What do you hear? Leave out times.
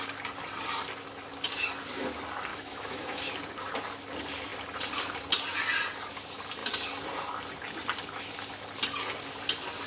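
Metal spoon and flat metal spatula stirring a simmering fish curry in a metal karahi, with irregular scrapes and clinks against the pan. A steady low hum runs underneath.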